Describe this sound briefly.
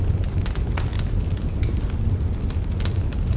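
Fire crackling: a steady low rumble with irregular pops and snaps, a few of them sharper and louder.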